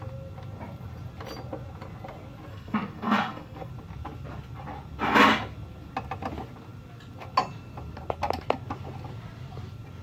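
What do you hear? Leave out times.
Scattered clicks and knocks of a metal TV wall-mount bracket and its bolts being handled and tightened by hand on the back of a TV.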